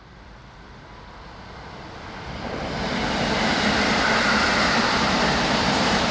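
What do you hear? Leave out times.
Keikyu electric train passing close by.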